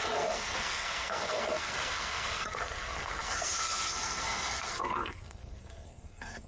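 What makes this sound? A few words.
frying food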